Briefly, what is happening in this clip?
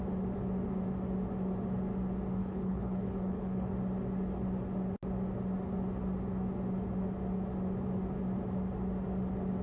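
Steady cabin drone of a CRJ-200 idling on the ground, heard from inside the cabin.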